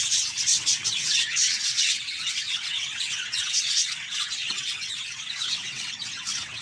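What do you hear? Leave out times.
A flock of budgerigars chattering continuously, a dense overlapping mix of chirps and warbles with no pauses.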